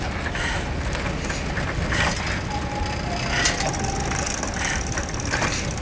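Bicycles rolling along an asphalt street: steady tyre and chain noise over a low rumble, with a few short faint squeaks and light ticking. A single sharp click near the end.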